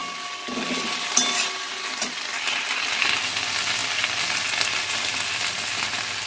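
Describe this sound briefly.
Okra and potato pieces sizzling as they fry in a kadai, turned with a spatula.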